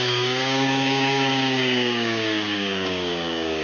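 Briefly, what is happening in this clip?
Scooter engine running on the stand.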